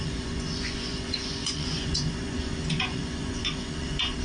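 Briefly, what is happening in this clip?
Oil warming with whole cloves in a small metal pot, heated only short of a boil.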